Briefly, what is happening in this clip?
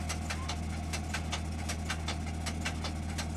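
Ferrari Futura Twin self-propelled automated transplanter running at a steady low engine hum.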